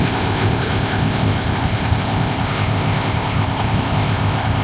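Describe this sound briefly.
New Holland combine harvester running steadily while it cuts and threshes standing wheat: a loud, even engine drone with a strong low hum and the rush of the threshing works, blowing chaff out the back.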